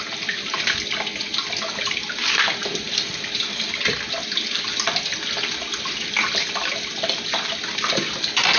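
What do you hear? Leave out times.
Small splashes and scrapes as green plantains are peeled by hand in a pot of water in a kitchen sink.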